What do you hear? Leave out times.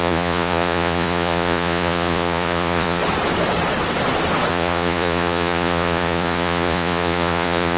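Waterfall and river rapids: water pouring and rushing over rocks in a steady, even rush that does not change.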